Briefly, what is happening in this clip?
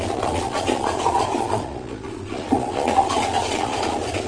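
A wire whisk beating thick gram-flour (besan) batter in a bowl, with rapid, continuous scraping and clicking of the wires through the batter and against the bowl.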